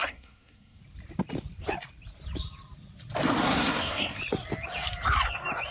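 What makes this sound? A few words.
fish splash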